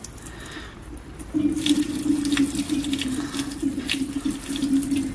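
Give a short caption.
Old red coolant running out of an opened radiator drain plug in a thin stream and splattering below, with scattered drip ticks.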